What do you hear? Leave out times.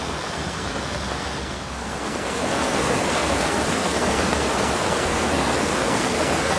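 Rocky mountain stream rushing and splashing over boulders and small cascades, a steady rush of water.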